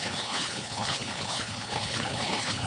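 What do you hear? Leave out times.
Hand-cranked ice auger boring into lake ice: a steady scraping noise as the blades cut.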